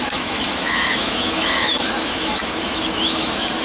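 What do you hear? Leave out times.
Distant WAG-7 electric locomotive and its freight wagons rumbling away.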